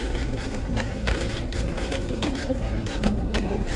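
Camera shutters clicking rapidly and irregularly, several at once, over a low murmur of voices and a faint steady hum.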